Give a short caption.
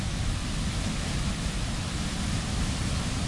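Floodwater pouring over a dam spillway and churning in the pool below: a steady, loud rush of falling water with a low rumble underneath. The fall is running in flood, swollen with hurricane runoff.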